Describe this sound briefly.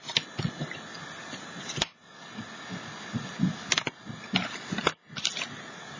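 Handling noises from a stiff mixed-media canvas piece being turned in the hands and set down on the table: a few sharp clicks and light knocks over a steady background hiss.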